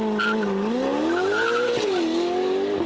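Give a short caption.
Ferrari 488 Pista's twin-turbo V8 through a Novitec Inconel exhaust with sport catalysts and the exhaust valves closed, accelerating hard away. The engine note climbs steadily.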